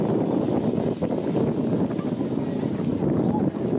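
Strokkur geyser just after an eruption: a steady rushing, splashing noise as the column of water and steam falls back, mixed with wind buffeting the microphone.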